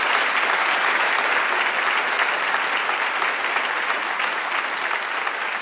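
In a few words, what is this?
audience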